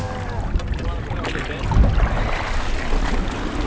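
Wind rumbling on the microphone over water sloshing at the side of a boat as a fish is lifted out beside the hull, with a single dull thump about halfway through.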